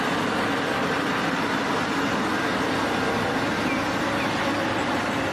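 Caterpillar 6015B hydraulic mining excavator working: its diesel engine runs steadily under load, a low hum beneath an even rushing noise.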